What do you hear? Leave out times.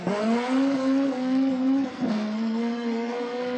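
Peugeot 106 S16 rally car's 1.6-litre 16-valve four-cylinder engine driven hard on a stage. It revs high, its pitch climbing through the gears and falling on lifts and downshifts for the bends, over several passes that cut from one to the next.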